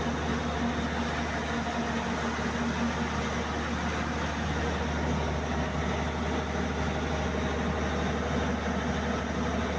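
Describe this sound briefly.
Perkins 2306 turbocharged six-cylinder diesel generator engine running steadily: a loud, even drone with a constant hum.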